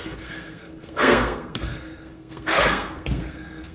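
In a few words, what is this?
breathing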